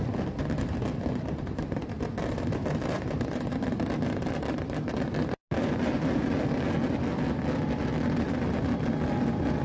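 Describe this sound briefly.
Massed fireworks going off as a dense, continuous barrage, the bursts so rapid they merge into one steady wall of crackling noise.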